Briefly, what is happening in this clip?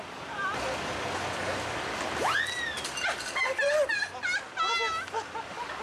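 People's voices and laughter.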